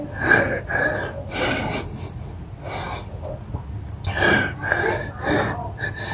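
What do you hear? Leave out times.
A man breathing hard through a set of push-ups.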